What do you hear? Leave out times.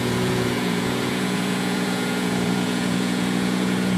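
Dingo mini tractor's engine running at a steady speed while it drives a rotavator through the poultry-house floor litter.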